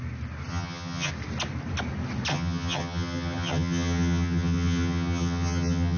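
A low, steady engine-like hum that grows louder from about three and a half seconds in, with six sharp clicks spaced roughly half a second apart in the middle.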